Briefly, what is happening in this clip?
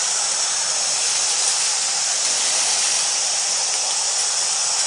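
Steady high-pitched hiss of forest ambience.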